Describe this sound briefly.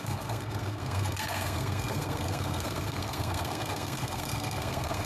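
Clockwork spring motor of a 1950s West German tin wind-up juggling-elephant toy running steadily, whirring as it spins the propellers and drives the celluloid balls up the corkscrew. A few sharp clicks sound here and there, some in quick pairs.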